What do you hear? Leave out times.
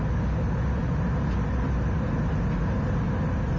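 Cabin noise inside an Airbus A319 airliner in descent: a steady rushing noise of airflow and engines, heaviest in the lows, with a faint steady hum on top.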